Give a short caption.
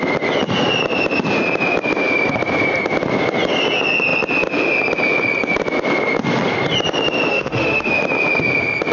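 Fireworks barrage with a dense, continuous crackle of bangs and pops.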